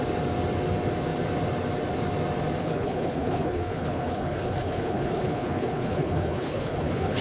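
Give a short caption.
KONE traction elevator car travelling in its shaft: a steady rushing hum with a constant whine.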